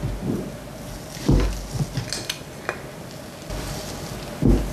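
Soft scraping and small clicks of a silicone spurtle scooping shortening from its plastic tub into a measuring cup, with two dull knocks, about one and a half seconds in and near the end.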